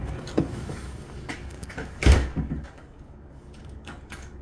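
A door shutting with a solid thump a little over two seconds in, after a lighter knock about half a second in and a few small clicks.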